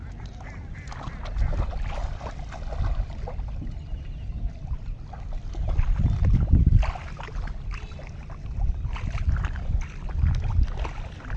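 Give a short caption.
Bare feet wading and splashing through shallow water in a flooded rice paddy, with short scattered splashes.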